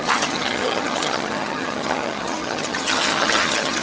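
Water splashing and trickling around a small inflatable dinghy as it is rowed away from a pontoon, with a light knock near the start.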